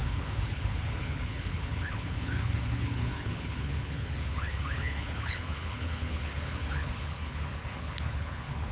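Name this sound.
puppy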